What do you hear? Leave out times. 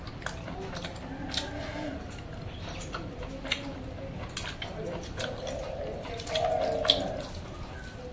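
A hand squeezing and mixing water-soaked rice (pakhala) in a steel bowl, with wet sloshing and dripping and many small clicks against the steel bowls.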